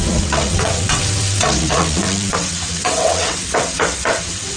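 Chopped onions frying in oil in a non-stick frying pan, sizzling as they are sautéed toward golden brown, while a spatula stirs them with repeated sharp scrapes and taps against the pan.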